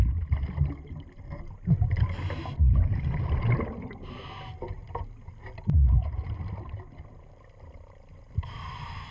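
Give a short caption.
Heard underwater: a scuba diver breathing through the regulator.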